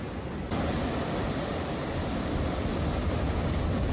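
Ocean surf breaking on a coral reef flat: a steady wash of noise, with a low wind rumble on the microphone.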